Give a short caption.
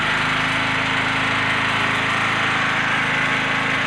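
RATO 3.5 kVA petrol generator being electric-started.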